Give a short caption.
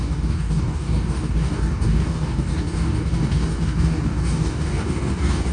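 551 hp Skip White stroker small-block Chevrolet V8 running steadily at a low, quiet speed, with the clatter of its rockers and pushrods audible.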